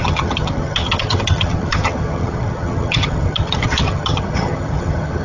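Computer keyboard being typed on: a faint run of irregular key clicks that stops a little over a second before the end.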